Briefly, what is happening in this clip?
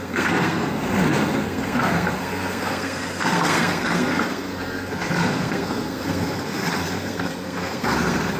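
SANY SY225 crawler excavator's diesel engine running under load as it digs broken rock.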